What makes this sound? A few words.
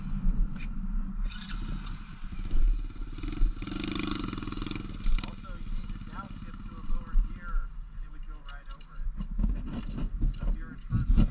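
dirt bike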